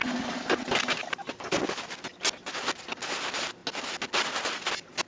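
A shop rag wiping the enamel and chrome control panel of a vintage Universal gas stove: irregular scratchy rustling and rubbing, with a sharp click about two and a half seconds in.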